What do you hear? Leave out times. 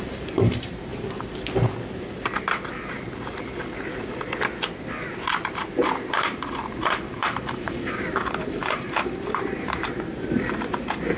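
Small screws being set into a plastic toy car body and turned in with a small screwdriver.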